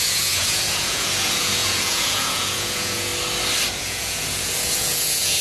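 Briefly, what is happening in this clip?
Pressure-pump water jet spraying onto a split AC's choked outdoor condenser coil to wash out the dirt: a steady hiss over the pump's hum.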